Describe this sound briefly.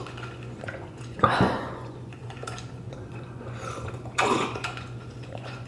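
Close-miked eating sounds.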